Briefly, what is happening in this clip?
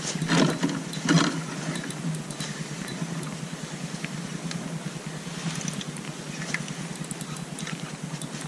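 Irregular knocks and splashes of water against a kayak while a small fish is played on a spinning rod, over a steady low hum.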